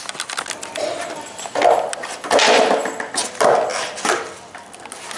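Skateboard on asphalt: wheels rolling, with about four sharp clacks of the wooden deck as a flatground trick is popped and landed.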